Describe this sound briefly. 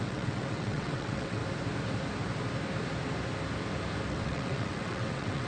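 Steady background hiss of room noise with a faint, even hum, unchanging throughout.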